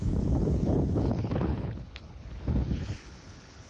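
Wind buffeting the phone's microphone outdoors as a low rumble in gusts, strongest in the first two seconds, surging again briefly and dying down near the end.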